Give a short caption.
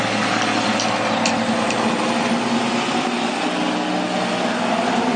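Heavy truck engine pulling through, its pitch rising as it gets louder, with a thin high whine over the loudest part.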